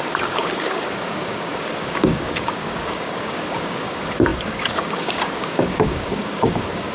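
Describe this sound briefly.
Steady rush of water from a small waterfall and its run-off, with a few sharp knocks and splashes from a wooden canoe being boarded and paddled: the paddle bumping the hull and dipping into the water.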